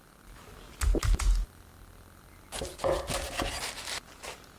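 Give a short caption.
Hand food-preparation sounds on a wooden board as a burrito is assembled: separate short noisy bursts.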